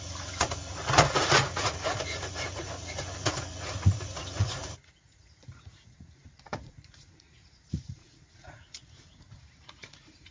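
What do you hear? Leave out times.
Kitchen tap running into a sink while plates are washed, with clinks and knocks of dishes and cutlery.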